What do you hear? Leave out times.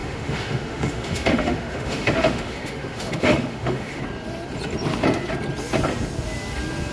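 Forklift running, a steady low rumble.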